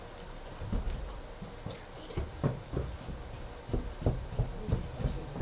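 Footsteps of a person walking close by, a string of soft, irregular thuds, with faint rustling of paper pages.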